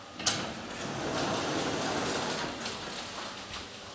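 Automatic sliding doors of a 1984 Otis passenger elevator opening at the landing. A sharp click comes about half a second in, then about three seconds of sliding noise that swells and fades, with light knocks near the end.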